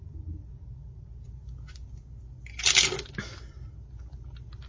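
Handling noise from nail polish bottles and a plastic swatch wheel being moved on a tabletop: a few light clicks, and a brief louder rustling scrape about two and a half seconds in, over a low steady hum.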